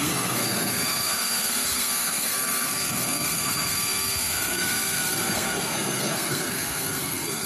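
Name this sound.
leaf blower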